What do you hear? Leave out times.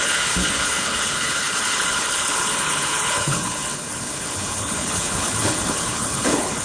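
Baker resaw bandsaw line running: a steady hiss-like machinery din from the saw, hydraulics and conveyors, with a faint steady whine and scattered knocks as cants move on the conveyors.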